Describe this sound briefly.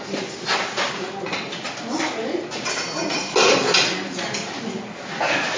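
Steel pouring shank and tongs clanking and scraping against a foundry furnace as the emptied silicon carbide crucible is lowered back in and the lid swung shut. Scattered irregular metal knocks throughout.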